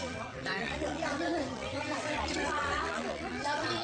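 Voices chattering in a busy indoor public space, over a steady low hum.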